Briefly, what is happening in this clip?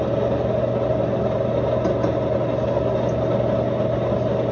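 Steady hum of running equipment, like a motor or fan, with a few faint ticks.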